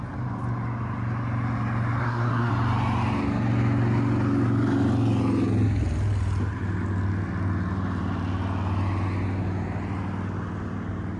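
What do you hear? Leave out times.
Road traffic passing on a bridge roadway.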